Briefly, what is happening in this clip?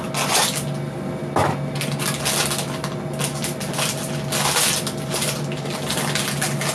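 Foil blind-bag wrapper crinkling and rustling in the hands as it is torn open and a small figure is pulled out.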